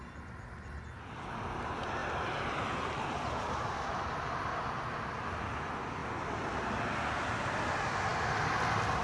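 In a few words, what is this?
locomotive horn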